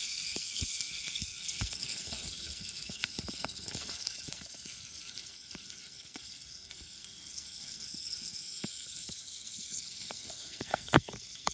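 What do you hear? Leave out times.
Battery-powered toy saddle tank engine built on a motorized talking Percy.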